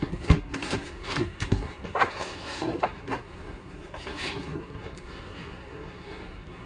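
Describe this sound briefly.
Hands opening a cardboard box.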